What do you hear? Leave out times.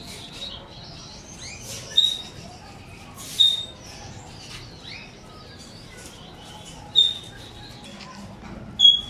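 Small cage finches calling.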